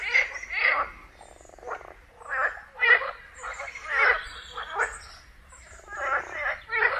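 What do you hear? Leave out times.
Frogs calling in chorus from a pond.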